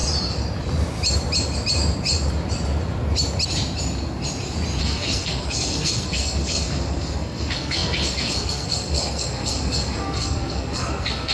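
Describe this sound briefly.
Many small birds chirping and twittering in the trees, in quick runs of sharp notes that overlap all through, over a low steady rumble.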